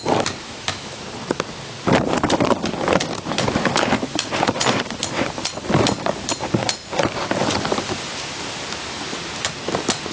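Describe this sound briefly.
Hand hammer striking a red-hot farrier's rasp on an anvil as the blade is forged.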